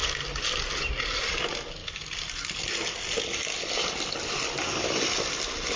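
Steady rain, a dense patter of drops striking a sheet-metal surface; it stops abruptly near the end.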